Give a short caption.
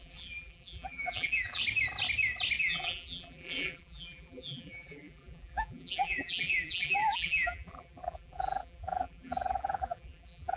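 Baby raccoon calling.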